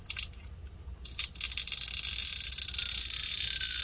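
Stretch-release battery adhesive strip peeling out from under an iPhone 7 battery as it is pulled. A few small clicks come first, then about a second in a steady, high crackling hiss starts and grows louder.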